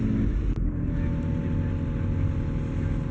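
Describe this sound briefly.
Older Nissan car's engine idling steadily just after a cold start, heard from inside the cabin.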